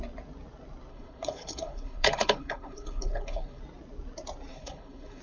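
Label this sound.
computer mouse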